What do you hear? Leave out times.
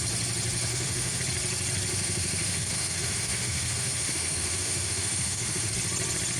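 Handheld electric drill running steadily, its 1/4-inch glass bit grinding a hole through 6 mm glass, with a motor hum under a sharp, high grinding hiss.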